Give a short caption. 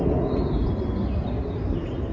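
Uneven low rumble of outdoor background noise, swelling and easing, with small birds chirping now and then above it.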